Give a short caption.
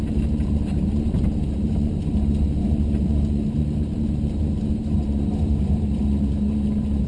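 Porsche 928's V8 engine running hard at racing speed, heard from inside the cabin. Its note changes abruptly a few times.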